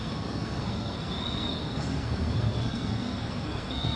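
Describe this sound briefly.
Insects trilling steadily.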